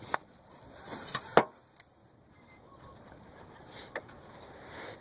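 A few sharp clicks and knocks of hand work on an engine, with one louder snap just under one and a half seconds in, as a spark plug wire stuck on its plug is pulled off.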